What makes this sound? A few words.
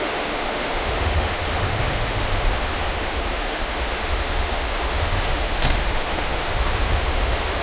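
wind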